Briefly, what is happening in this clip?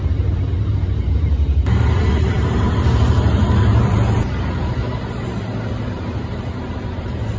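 Freight train of bogie tank wagons rolling past: a steady low rumble of wheels on rail.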